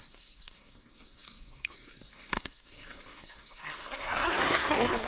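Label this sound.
water splashing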